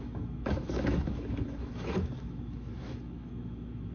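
Soft rustling and crackling of rose stems, leaves and petals being handled, in about four short bursts over a faint steady hum.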